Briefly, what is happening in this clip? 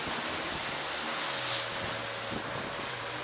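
Motorised wooden river longboat running at speed: its engine's steady drone under loud rushing water and spray along the hull.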